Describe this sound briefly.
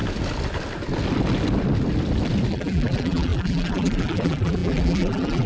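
Wind buffeting the microphone over the rolling noise of a Trek Marlin 5 mountain bike riding over rough ground.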